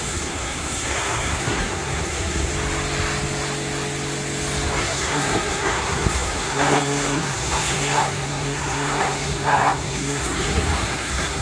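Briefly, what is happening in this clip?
Pressure washer running: a steady motor hum under the hiss of the high-pressure water jet spraying a ute's metal bodywork.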